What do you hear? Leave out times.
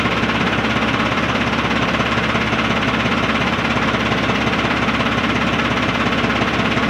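Swaraj 744 FE tractor's diesel engine idling steadily at low revs, still cold just after being started.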